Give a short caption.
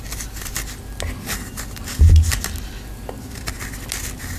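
A knife blade shaving thin flakes off a block of Colift gym chalk: a long run of short, crisp, dry scrapes, irregular in pace.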